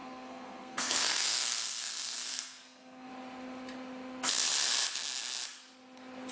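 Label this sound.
steel parts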